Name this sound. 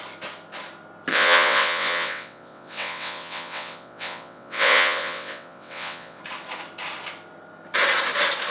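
tortilla chips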